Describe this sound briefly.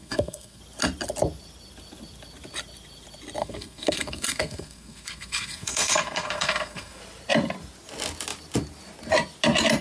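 Metal hand tools clinking and knocking against a chainsaw's steel flywheel and the workbench: scattered short taps and clinks with pauses between.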